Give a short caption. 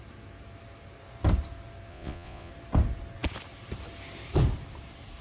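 Fibreglass hatch and storage lids on a Moomba wake boat being shut and handled.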